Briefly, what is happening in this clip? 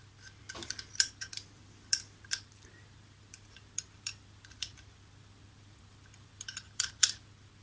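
Irregular small metal clicks and clinks as a compression-type PL259 coax plug is handled and screwed together with open-ended spanners.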